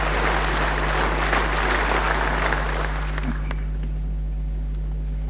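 A large hall audience applauding, the clapping dying away about three seconds in. A steady low hum runs underneath throughout.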